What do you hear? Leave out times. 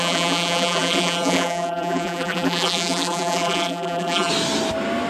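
Shark vacuum cleaner running with its hose attachment on carpet: a steady motor whine over rushing air.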